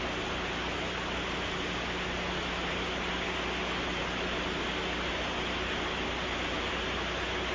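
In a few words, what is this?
radio static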